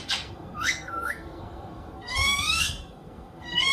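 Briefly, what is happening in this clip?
Pet green parrot calling: a string of short whistled squawks that bend up and down in pitch, about six in all.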